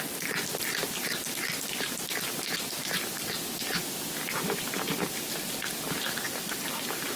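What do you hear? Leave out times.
A domestic cat chewing and crunching through a baby rabbit's bones. Sharp, rapid crunches come in three busy spells, with sparser, quieter chewing between them.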